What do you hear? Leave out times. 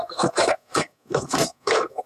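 Galileoscope's plastic tube and parts knocking and scraping against a cardboard box as they are packed away: a run of irregular clicks and scuffs.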